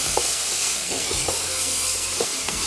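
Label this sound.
frying food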